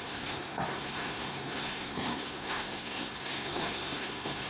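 Onion-tomato masala with chilli powder sizzling in oil in a frying pan, stirred with a spatula that scrapes the pan a few times.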